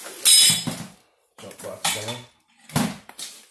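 Metal clanks and clinks of hands and tools working at a car's rear brake caliper: a sharp clank about half a second in and a heavier clunk about two and a half seconds in.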